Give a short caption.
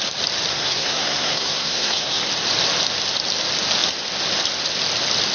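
Heavy rain falling steadily onto flooded, stony ground, drops splashing into standing water.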